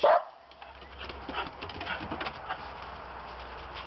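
A small shaggy terrier-type dog barks once, loud and short, right at the start, then fainter, scattered sounds follow as it runs off across the yard.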